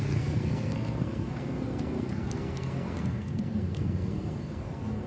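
A motor vehicle's engine running nearby: a steady low rumble. A few faint short ticks sound over it.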